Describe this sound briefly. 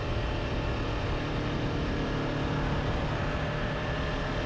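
Yamaha R3's parallel-twin engine running under way at a fairly steady speed, its pitch drifting slowly down and back up, over a constant rush of wind and road noise.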